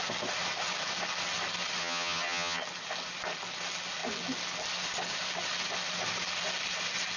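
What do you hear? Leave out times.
Pork neck, mushrooms and vegetables sizzling in oil in a large round frying pan: a steady frying hiss with scattered small crackles and pops.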